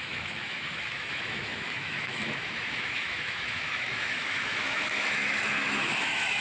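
Steady hiss of traffic on a wet road in rainy, windy weather; a vehicle's engine hum and tyre hiss swell about four and a half seconds in.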